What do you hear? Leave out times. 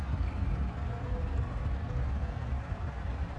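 Outdoor ambience across open water.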